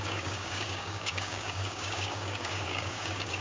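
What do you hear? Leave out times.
Electric cement mixer running with a steady hum as its drum tumbles dry lime and sand.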